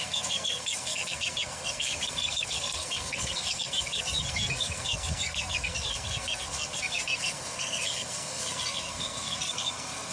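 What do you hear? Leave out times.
A flock of young Silver Grey Dorking chickens peeping and cheeping: many short, high, down-sweeping chirps overlapping continuously.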